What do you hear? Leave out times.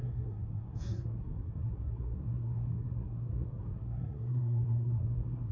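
Car on the move: a steady low engine and road drone.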